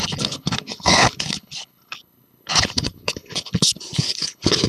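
Handling noise from a camera being gripped and repositioned: fingers rubbing and scraping against its body in irregular scratchy bursts, with a few sharp clicks.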